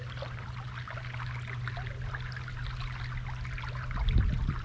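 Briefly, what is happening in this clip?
Water splashing and trickling along a small boat's hull as it moves along the river, over a steady low hum.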